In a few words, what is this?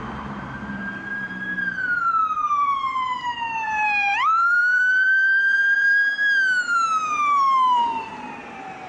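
siren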